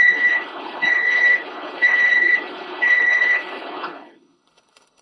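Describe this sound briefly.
Microwave oven running with a steady hum.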